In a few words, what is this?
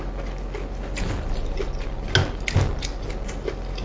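chewing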